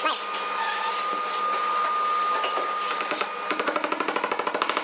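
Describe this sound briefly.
A small motor running with a steady high whine.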